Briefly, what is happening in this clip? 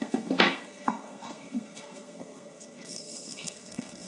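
Small clicks and taps of wire and soldering iron handled against the metal terminals of a hot air gun's heating element.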